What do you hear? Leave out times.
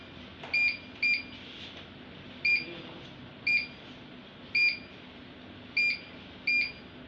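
APC Smart-UPS front panel beeping each time its display button is pressed: about a dozen short, high, identical beeps at uneven intervals as the LCD steps through its status screens.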